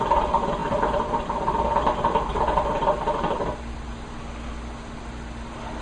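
Hookah water bubbling steadily as smoke is drawn through the hose in one long pull, stopping about three and a half seconds in.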